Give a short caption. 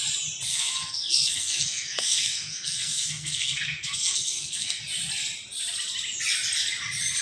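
Many small birds chirping together in a dense morning chorus of rapid, overlapping high chirps.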